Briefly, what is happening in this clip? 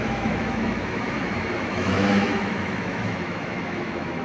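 A vehicle passing.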